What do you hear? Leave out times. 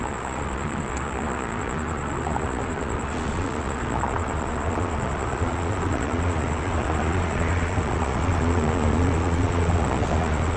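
SRT GEA-class diesel-electric locomotive No. 4533, hauling a passenger train slowly toward the listener, its engine running with a low rumble that grows steadily louder.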